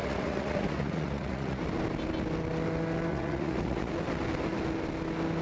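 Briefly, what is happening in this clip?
Yamaha MT-09 three-cylinder engine through an Akrapovic exhaust, accelerating.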